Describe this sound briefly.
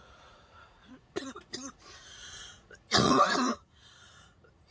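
A woman coughing hard after a hit from a bong.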